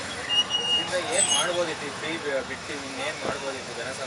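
Street traffic noise with faint background voices of people talking, and a couple of brief high-pitched beeps in the first two seconds.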